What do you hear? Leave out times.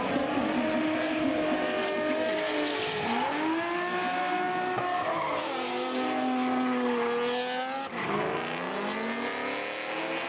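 Two drift cars, a Nissan 350Z and an older sedan, sliding close together: their engines rev up and fall back again and again, over the hiss and squeal of spinning tyres.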